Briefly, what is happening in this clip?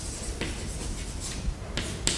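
Chalk writing on a blackboard: a run of quick taps and short scratchy strokes.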